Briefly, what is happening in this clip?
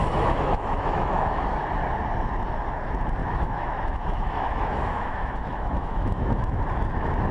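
Cars overtaking a moving bicycle on a paved road over a steady wind rumble on the microphone.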